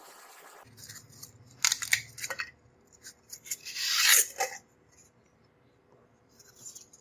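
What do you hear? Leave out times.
Expanded polystyrene foam rubbing and squeaking as cut foam pieces are handled and pulled apart, in scratchy crackling bursts.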